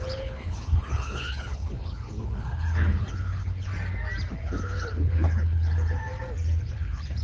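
Several farm animals calling over one another in short, high, bleat-like cries, each bending up and down in pitch, over a steady low rumble.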